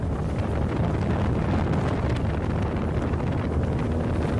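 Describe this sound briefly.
Lifted VW Baja Bug driven off-road over a rocky gravel trail: the engine is running under way.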